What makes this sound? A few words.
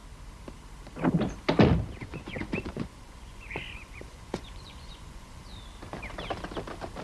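birds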